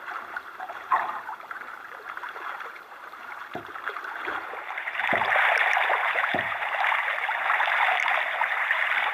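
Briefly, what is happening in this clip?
Sea kayak being paddled through choppy water: water rushing and splashing along the hull, with scattered short knocks and slaps from the paddle strokes.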